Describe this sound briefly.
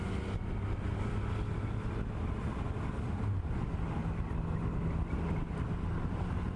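Yamaha MT-09's inline three-cylinder engine running at a steady, even pitch while the bike cruises along, under a steady rush of wind noise.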